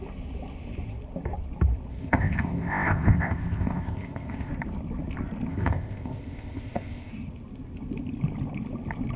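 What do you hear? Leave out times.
Scuba diver breathing through a regulator, heard underwater.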